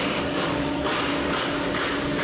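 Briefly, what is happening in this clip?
Steam train running: a loud, steady rush of steam hiss and running noise heard from a passenger coach.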